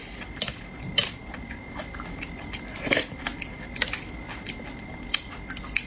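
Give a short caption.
Close-miked eating of spicy braised fish: irregular chewing and mouth smacks, with chopsticks and a spoon clicking against the dish. A faint steady high-pitched tone runs under it.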